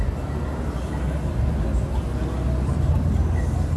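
Steady low rumble of city street ambience, with traffic and people's voices mixed in.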